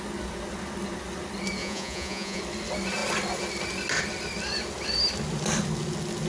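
A thick berbere, onion and tomato-paste mixture frying in a pot. A wooden spoon knocks sharply against the pot three times, about a second and a half apart, over a steady low hum.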